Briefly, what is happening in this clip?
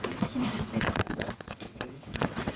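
Cardboard box and plastic packing being handled while a box is unpacked: rustling and crinkling with a few sharp crackles and knocks.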